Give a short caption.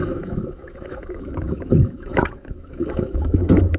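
Water sloshing and splashing around a small fishing boat, with scattered sharp knocks and thuds.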